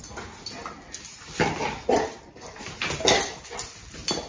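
Excited dog whimpering in a string of short whines, about two a second, with some movement on a hardwood floor.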